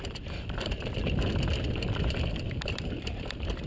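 Mountain bike riding fast down a dirt trail: a steady low rumble of wind and tyres on the camera's microphone, with a few sharp clicks and rattles from the bike about three seconds in.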